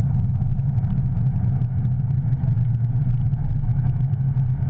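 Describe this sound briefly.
Car engine running steadily under load as a rally car on studded tyres drives over snow-covered lake ice, heard from inside its cabin, with the drone of road and tyre noise underneath.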